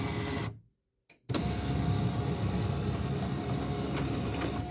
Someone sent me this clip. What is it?
Sound effects > Objects / House appliances
A scanner scanning copy and printing out paper.